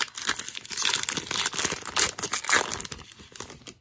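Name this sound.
card pack wrapper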